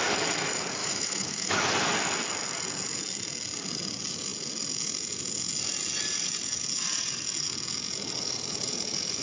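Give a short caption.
Automatic arc-welding torch striking and burning along a steel fan-casing seam.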